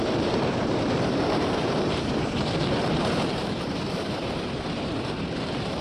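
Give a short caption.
Storm wind blowing on the microphone over heavy surf breaking against a rocky jetty, a steady, loud, even rush.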